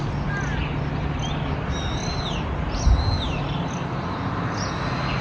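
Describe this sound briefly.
Birds chirping in many short, scattered calls over a steady background hiss and a low hum.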